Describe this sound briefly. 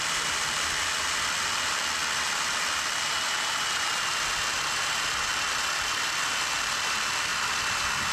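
Corded Porter-Cable circular saw driving a Hercules beam-cutter chain attachment, its chain cutting through a thick timber beam, with a steady high motor whine.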